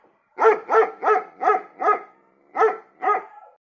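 A dog barking: a quick run of five barks, about three a second, then two more after a short pause.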